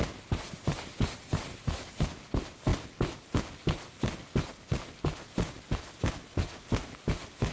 Sound effects > Human sounds and actions
footsteps carpet, run
running, carpet, footsteps, foley